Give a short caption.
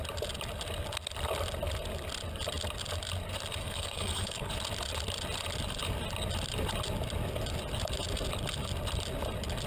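Felt carbon 29er mountain bike ridden fast on an off-road trail. A steady wind rumble runs on the microphone, mixed with tyre noise and frequent small clicks and rattles from the bike.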